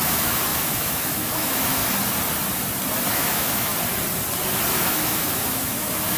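Concept2 rowing machine's air-resistance flywheel whooshing at a sprint pace, swelling with each drive and fading on the recovery, about one stroke every second and a half.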